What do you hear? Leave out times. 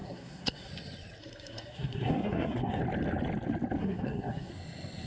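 Scuba diver breathing underwater through a regulator.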